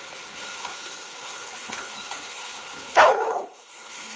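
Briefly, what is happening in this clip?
A vacuum cleaner running steadily with a constant whine, while an American bully dog barks loudly at it.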